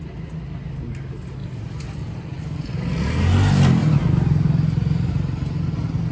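Road traffic: a steady motor-vehicle engine hum, with a vehicle going past that swells louder about two and a half to three and a half seconds in and then eases off.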